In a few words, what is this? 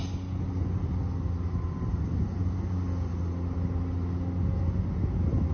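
excavator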